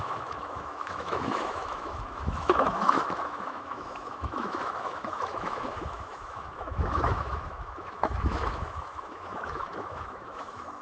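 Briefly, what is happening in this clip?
Shallow river current rushing around an inflatable packraft, with a double-bladed paddle dipping and splashing stroke after stroke.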